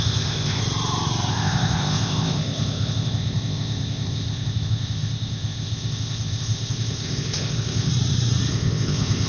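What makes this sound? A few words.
vehicle engine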